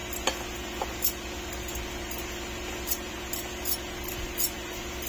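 A steel spoon stirring a dry gram-flour mix in a steel bowl, with light, scattered clicks of the spoon against the bowl, over a steady low hum.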